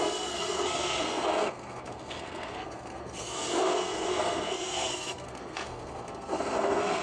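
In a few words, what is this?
wood lathe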